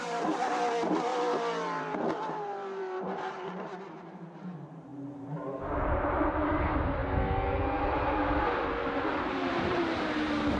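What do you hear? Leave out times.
Hill climb race car engines at full throttle, each rising in pitch and dropping back at the gear changes as the cars climb the course.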